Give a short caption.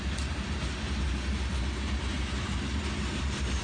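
Freight cars of a Norfolk Southern manifest train rolling past at close range, a steady loud rumble of wheels on rail.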